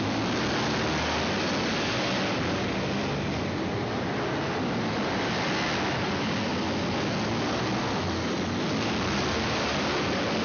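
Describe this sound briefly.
Several flat-track racing motorcycles running together on a dirt track, their engines revving and easing off so the pitch rises and falls repeatedly.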